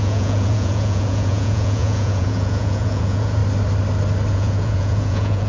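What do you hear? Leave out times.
Punni combine harvester running steadily while harvesting wheat: engine, threshing drum and straw blower together make a loud, continuous low hum with a rushing noise over it as chopped straw is blown out through the spout.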